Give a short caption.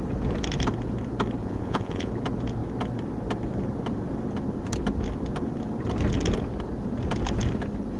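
Steady low rumble of a car's engine and tyres heard from inside the cabin while driving, with scattered small clicks and rattles throughout.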